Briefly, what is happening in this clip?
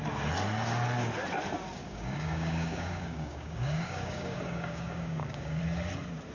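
Jeep Cherokee XJ engine revving up and down again and again as the throttle is worked to crawl over rocks.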